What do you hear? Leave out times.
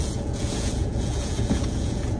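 Steady low rumble and hiss inside a car cabin.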